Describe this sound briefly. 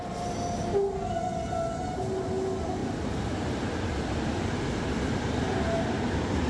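Freight train passing through the station.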